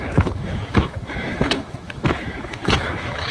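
Footsteps of boots on snow on a steep slope, a short crunch with each step, about six evenly spaced steps, a little over one a second.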